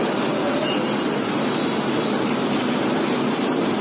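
Small birds chirping in quick high twittering runs at the start and again near the end, over a steady faint background hiss.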